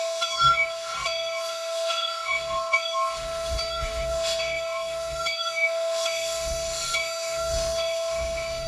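Steam locomotive whistle held in one long blast, a chord of several tones, over steam hiss. A short knock comes a little more than once a second, and the whistle wavers briefly near the end.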